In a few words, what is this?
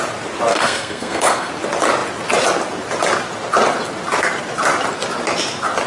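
footsteps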